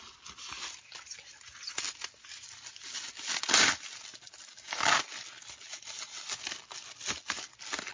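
Plastic wrapper of an individually wrapped sanitary pad crinkling as it is unfolded, with two louder tearing rips as it is peeled open about three and a half seconds in and again a second later.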